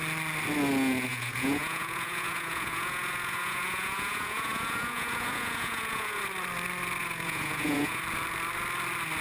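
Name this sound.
go-kart engine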